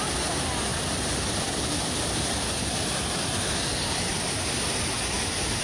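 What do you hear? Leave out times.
Garden fountain's water jet splashing steadily into its basin, a continuous rushing of falling water.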